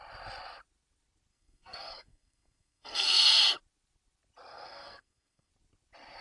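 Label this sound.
barn owl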